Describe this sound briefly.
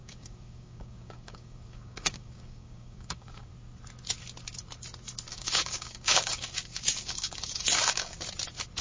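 Foil wrapper of a hockey card pack being torn open and crinkled by hand.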